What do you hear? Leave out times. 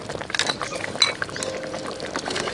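Catfish sour soup bubbling and sloshing in an aluminium pot as it is ladled into a ceramic bowl, with about three sharp clinks of the metal ladle against the pot and bowl.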